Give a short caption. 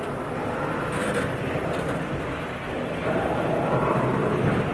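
Freight train of autorack cars rolling past close by.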